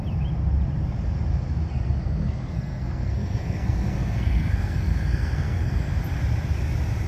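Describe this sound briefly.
Cars driving slowly past one after another with their engines running, a low engine rumble throughout.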